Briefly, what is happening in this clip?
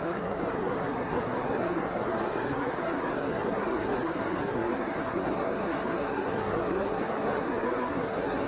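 Mountain river rapids: whitewater rushing steadily over boulders.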